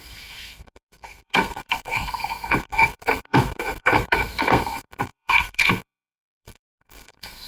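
Screwdriver turning a small screw out of the metal chassis of an Akai GX-747 reel-to-reel tape deck: a run of irregular small clicks and ticks, starting about one and a half seconds in and lasting about four seconds.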